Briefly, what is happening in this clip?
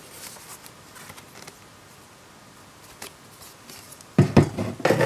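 A tablet being handled and set down on a wooden table.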